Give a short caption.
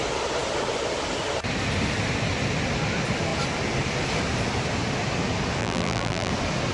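Steady rushing noise of the Horseshoe Falls at Niagara, masses of water pouring and churning.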